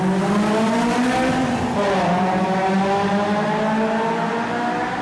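Honda S2000's inline-four engine at full acceleration through a J's Racing FX-PRO 70RS full-titanium aftermarket exhaust: a loud exhaust note rising in pitch, dropping briefly about one and a half seconds in, then climbing again. Later it echoes inside a road tunnel.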